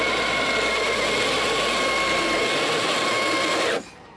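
Traxxas RC monster truck's electric motor whining at full throttle, tyres spinning on concrete as it strains to tow a full-size car on a rope, with too little traction to keep it moving. The whine holds one steady pitch and cuts off suddenly about four seconds in.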